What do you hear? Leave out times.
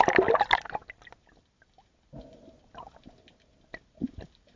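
Underwater water noise heard through an action camera's housing while a spearfisher swims: irregular swishes and gurgles.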